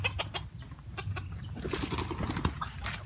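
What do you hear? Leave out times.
A rooster clucking.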